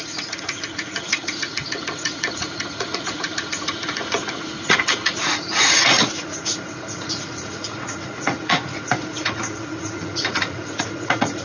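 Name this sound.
drill bit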